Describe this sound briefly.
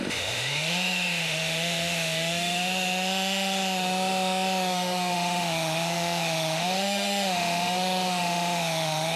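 Gas chainsaw cutting through a log at full throttle.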